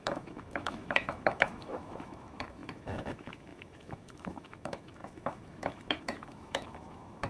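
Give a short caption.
Spoon scraping and clinking against a white ceramic ramekin, gathering up the last of the garlic rice in irregular clusters of sharp clicks and short scrapes.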